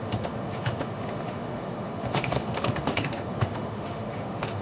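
Computer keyboard typing, faint, in short bursts of keystrokes with a denser run in the middle.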